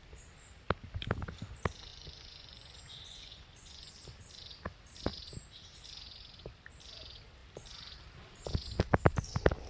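Small woodland birds chirping, short high calls again and again, with scattered crackles of dry fallen leaves being stepped on that turn into a quick run of crunching in the last few seconds.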